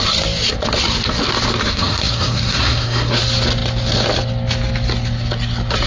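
Plastic packaging crinkling and rustling as it is handled, with scattered light clicks and taps, over a steady low hum.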